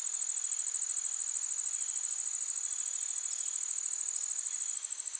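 A high-pitched, steady insect-like trill that pulses rapidly and evenly, in the manner of crickets.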